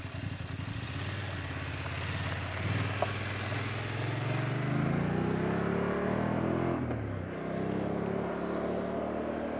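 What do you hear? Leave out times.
BMW F 850 GS parallel-twin motorcycle engine accelerating, its pitch rising through the gears.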